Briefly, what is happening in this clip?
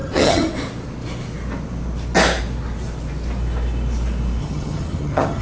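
Scattered sharp knocks and clacks of a metal bench scraper on a wooden worktable as dough is cut into pieces.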